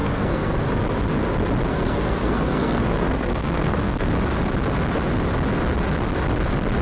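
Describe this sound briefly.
Loud wind rushing over the microphone of a camera on a moving 2010 Triumph Bonneville T100, with the bike's air-cooled parallel-twin engine holding a steady low hum underneath.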